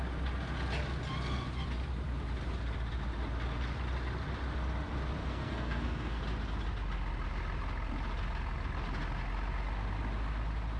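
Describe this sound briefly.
Lorain cable shovel working.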